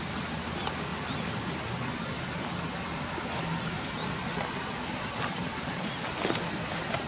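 A steady, high-pitched chorus of insects in the fields.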